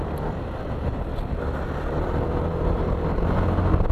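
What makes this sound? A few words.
scooter engine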